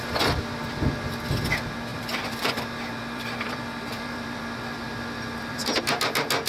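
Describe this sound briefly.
Hammer striking the rusted brake drum and hub of an old electric golf cart wheel.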